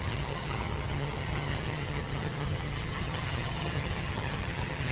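Steady outdoor noise: wind rumbling on the phone's microphone over the constant splashing hiss of a pond's jet fountain.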